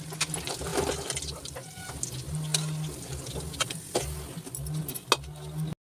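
Hot oil bubbling in a kadai during deep-frying, with a wire spider strainer clinking against the pan as the fried pieces are scooped out, over a low hum that comes and goes. The sound cuts off to silence about five and a half seconds in.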